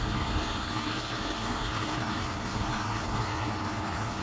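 Volkswagen Taigo driving at road speed: a steady rush of tyre and wind noise with no clear engine note.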